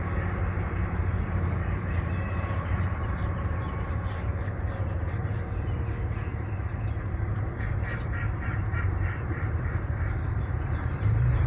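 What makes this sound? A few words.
ducks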